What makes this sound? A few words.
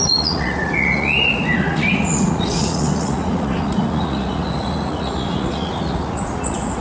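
birds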